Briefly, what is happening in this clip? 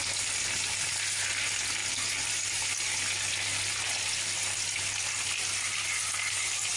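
Eggs frying in hot oil in a skillet.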